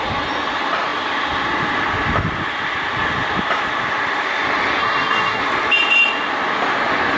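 Boeing 777 twin jet engines at low taxi power as the airliner turns onto the runway: a steady rumble with a faint whine. A brief high chirp sounds about five and a half seconds in.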